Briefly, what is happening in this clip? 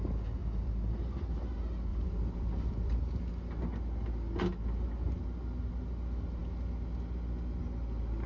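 JCB 3DX backhoe loader's diesel engine running steadily as its backhoe bucket digs wet mud.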